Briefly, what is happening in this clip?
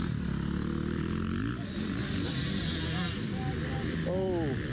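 Several dirt bike engines running nearby, their pitch rising and falling as they are revved, with people's voices in the background.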